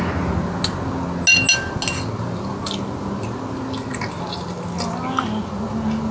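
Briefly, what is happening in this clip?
Metal spoon clinking and scraping against a metal plate during eating: scattered sharp clinks, some in quick pairs, with quiet chewing. A low steady hum runs underneath.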